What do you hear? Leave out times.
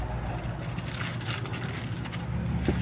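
Clothes and plastic-wrapped items rustling and knocking as they are lifted out of a cardboard box, over a steady low hum.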